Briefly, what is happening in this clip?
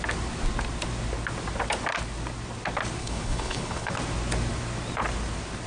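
Handling noise from a stiff old photo album: irregular sharp clicks and taps as its paper pages are turned and handled, over a low steady hum.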